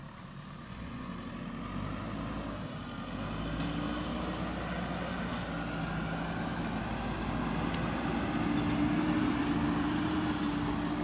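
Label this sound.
backhoe loader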